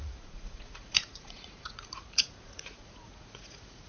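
Close-miked chewing of a mouthful of cheese-sauced loaded fries with the mouth closed: soft wet mouth sounds with a few sharp clicks, the clearest about a second in and about two and a half seconds in. A soft low thump comes right at the start.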